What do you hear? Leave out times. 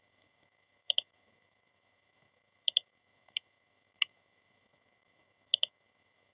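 Computer mouse buttons clicking while edges are selected and menu items chosen.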